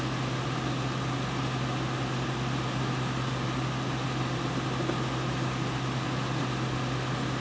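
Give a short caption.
A steady low hum under an even hiss, with a faint high steady tone, unchanging throughout.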